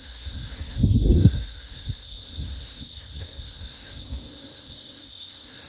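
Steady high-pitched drone of insects chirring in the summer vegetation along the creek, with a brief low rumble about half a second in.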